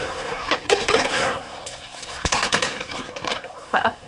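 Aluminium flexible ducting and heater vent parts being handled and fitted: crinkling, knocks and clicks, with one sharp click midway. A short pitched vocal sound comes at the very start.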